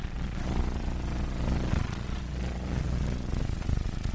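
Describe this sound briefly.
A steady low mechanical rumble and rattle with a low hum and faint crackling clicks throughout.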